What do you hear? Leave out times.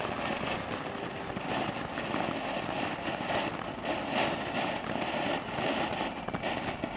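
Ground fountain firework spraying sparks with a steady, loud hiss.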